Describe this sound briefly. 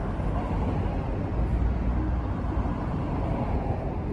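Traffic noise from cars passing on a city street: a steady wash of road noise that swells now and then as vehicles go by.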